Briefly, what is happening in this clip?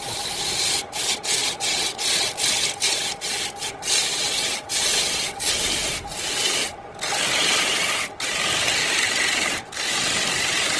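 Turning tool cutting into a wooden vase blank spinning on a wood lathe: short scraping cuts broken by brief gaps, with a few longer pauses, over a steady tone underneath.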